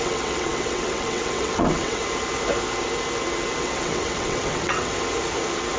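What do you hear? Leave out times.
Vegetables steaming in a skillet on a portable induction cooktop: a steady hum and hiss, broken by a few sharp clinks of a stirring utensil against the pan.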